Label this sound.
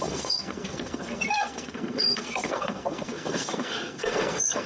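prayer wheel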